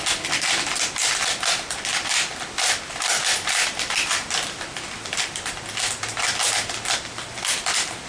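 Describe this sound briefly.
A 3x3 Rubik's cube being turned at speed by hand: rapid bursts of plastic clicking and clacking as its layers turn, broken by brief pauses.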